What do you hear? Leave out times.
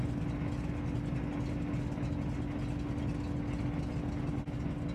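Heavy truck engine idling steadily with a constant hum.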